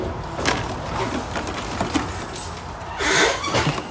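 Plastic blister-packed toy cars being handled on store display pegs: a few light plastic clicks and a brief crinkling rustle about three seconds in.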